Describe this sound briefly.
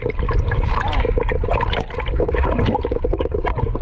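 Water bubbling and churning around an underwater camera.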